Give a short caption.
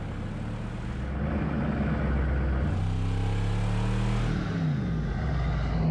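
Off-road 4x4 engines running hard under load in a rope tug of war, their revs rising and falling in steps, while spinning wheels churn the grass.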